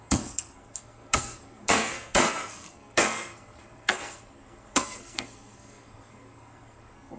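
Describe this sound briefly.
Meat cleaver chopping a raw chicken into pieces on a cutting board: a few scattered knocks.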